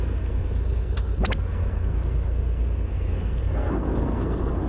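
Fishing boat's engine running with a steady low rumble, with wind and sea noise. A short, sharp rising chirp sounds about one and a half seconds in, and the rumble grows fuller near the end.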